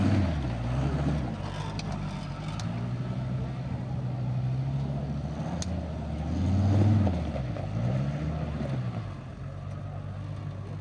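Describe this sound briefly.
Off-road 4x4's engine revving up and down again and again under load as it crawls up a steep, rutted hill-climb slope.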